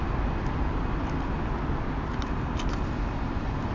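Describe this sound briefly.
Double-decker bus engine running steadily as the bus manoeuvres out of its stand, with the general hum of bus-station traffic.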